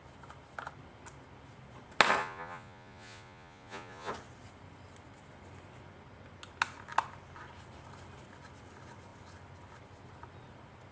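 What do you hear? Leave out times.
A small screwdriver working the bottom screws of a Canon PowerShot G12 compact camera, with quiet handling of the camera body. A handful of sharp clicks and taps of metal and plastic.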